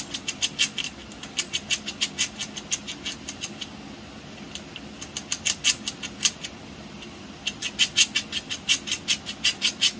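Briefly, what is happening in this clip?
Eastern gray squirrel gnawing with its incisors.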